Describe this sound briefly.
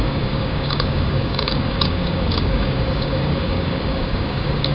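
A hedgehog eating dry food pellets from a plate: faint, irregular crunching clicks in small clusters, over a steady low hiss and hum.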